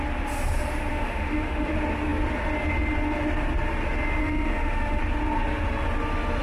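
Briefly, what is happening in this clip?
JFK AirTrain car (Bombardier ART, driven by linear induction motors) running along its guideway, heard from inside the car. A steady low rumble carries thin whining tones that come and go.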